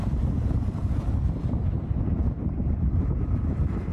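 Steady low rumble of road and wind noise from a vehicle moving at road speed, with wind buffeting the microphone.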